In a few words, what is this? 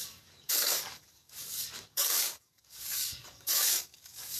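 shovel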